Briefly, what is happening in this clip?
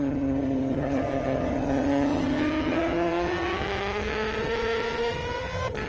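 Middleweight racing motorcycle engine heard from onboard at high revs: the pitch sags a little through a leaned corner.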